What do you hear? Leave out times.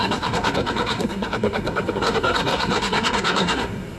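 A coin scratching the coating off an instant lottery scratch ticket in rapid, even back-and-forth strokes.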